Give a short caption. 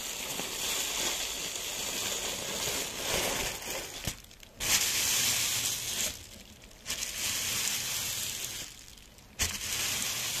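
Fingertips tapping and scratching on bubble wrap, making crinkly rustling.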